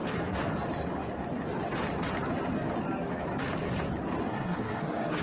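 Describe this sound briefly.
Historic Konstal N-type tram running along the rails, heard from inside the car: a steady low rumble with frequent sharp clacks and rattles.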